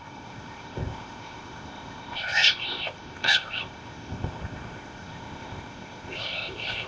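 Cats play-fighting, giving short meows that rise and fall in pitch: two about two and a half and three and a half seconds in, then two fainter ones near the end, followed by a soft thump.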